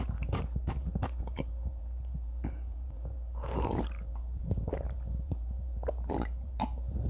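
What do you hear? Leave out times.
A person chewing a mouthful of spicy stir-fried noodles (Meat Spaghetti Buldak Bokkeum-myeon).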